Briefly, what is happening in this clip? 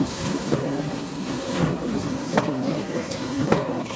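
Tennis ball factory machinery running with a steady hum and rush.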